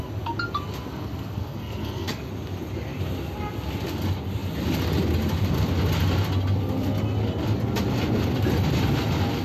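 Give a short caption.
Electric city bus heard from inside: a low rumble and road noise that grow steadily louder as the bus pulls away and gathers speed.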